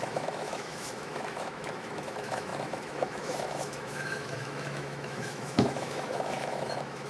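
Silicone spatula folding cocoa powder into thick macaron batter in a glass bowl: soft, wet, sticky crackling and scraping as the batter is turned over and pressed against the bowl. One sharp knock about five and a half seconds in.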